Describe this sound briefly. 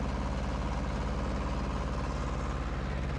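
Ford F1500 compact tractor's 19.9 hp diesel engine running steadily while the tractor is driven.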